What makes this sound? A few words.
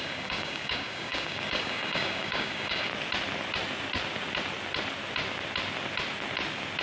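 clock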